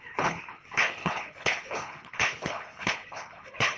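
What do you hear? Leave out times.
Wooden handloom weaving.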